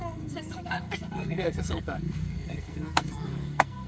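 Ping-pong ball bouncing on the game table: two sharp ticks about two-thirds of a second apart near the end, over background voices and a steady low rumble.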